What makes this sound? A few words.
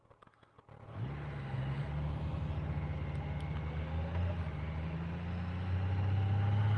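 motorcycle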